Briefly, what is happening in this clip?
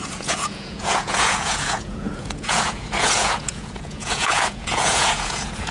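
Hands rubbing and mixing dry flour bait in a metal bowl: repeated gritty scraping and swishing strokes.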